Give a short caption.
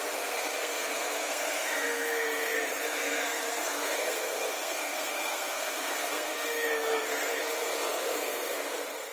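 Homemade drill press running steadily with a motor whine while drilling holes through plywood.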